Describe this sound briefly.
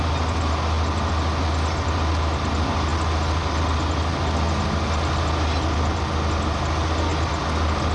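John Deere 4440 tractor's turbocharged six-cylinder diesel running steadily under load while pulling a corn planter across the field.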